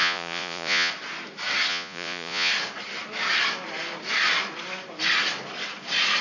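Hand plane shaving the timber stringers of a wooden boat frame, in repeated scraping strokes about one a second, fairing them to take the plywood hull panels.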